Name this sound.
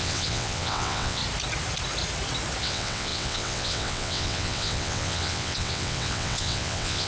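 animal chirping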